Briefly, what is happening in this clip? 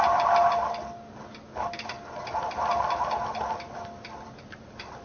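Longarm quilting machine free-motion stitching, a fast run of fine needle ticks over a steady hum.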